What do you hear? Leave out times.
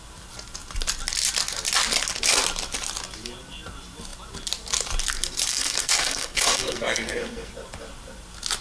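Foil trading-card packs crinkling and tearing as they are handled and opened by hand, in scattered short, sharp rustles with cards sliding between them.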